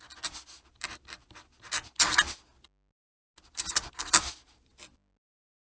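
Fountain pen nib scratching faintly across paper in quick cursive strokes. The strokes come in two runs with a short pause about three seconds in, where the pen lifts between words.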